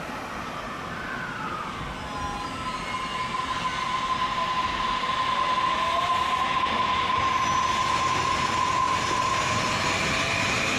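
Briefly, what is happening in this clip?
Freight train of an EF65 electric locomotive and empty oil tank wagons rolling slowly past, its wheels squealing in several shifting, gliding tones over the rumble of the wagons.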